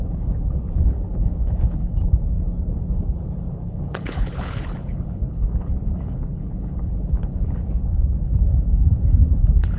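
Handfuls of rice-bran ground bait thrown out onto the water, landing with short splashes about four seconds in and again near the end, over a steady low rumble.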